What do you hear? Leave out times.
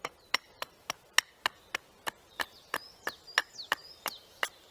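Small carving axe chopping a wooden spoon blank held upright on a stump.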